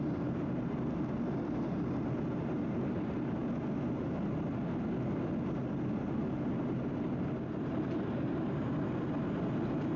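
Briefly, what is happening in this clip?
Steady cabin noise of a Boeing 737-700 in flight: its CFM56-7B jet engines and the rushing air, heard inside the cabin as an even, low rumble with no distinct tones.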